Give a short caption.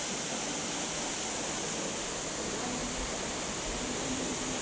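Loud, steady rushing of a waterfall cascading over rocks into a pool.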